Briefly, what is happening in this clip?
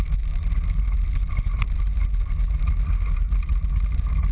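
IAME X30 125cc two-stroke kart engine running steadily, heard from the kart itself.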